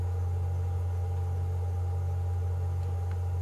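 A steady, unchanging low hum with fainter higher tones above it and no other events.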